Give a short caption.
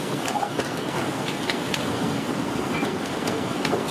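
Metal meat-tenderizer mallet repeatedly striking and cracking conch shells on a plastic-covered wooden chopping block: many sharp, irregular knocks and cracks of breaking shell, over a steady background hum.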